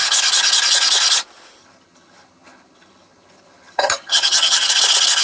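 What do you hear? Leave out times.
Cast-iron hand plane being lapped flat on sandpaper over a granite slab.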